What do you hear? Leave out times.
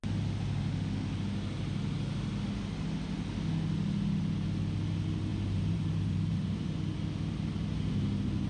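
Triumph Stag's 3.0-litre V8 idling steadily and evenly.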